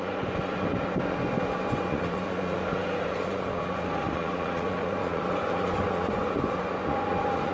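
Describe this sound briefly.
A steady machine hum at one constant pitch, with a few faint clicks scattered through it.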